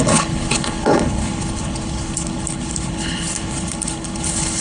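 Small clear plastic storage box being handled: a few light plastic clicks, one sharp snap about a second in, then faint light tapping and rustling.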